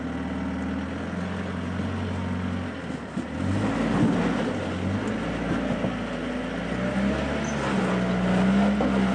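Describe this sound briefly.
Land Rover Defender's engine labouring under load as it crawls up a rocky step, the note rising and falling with throttle.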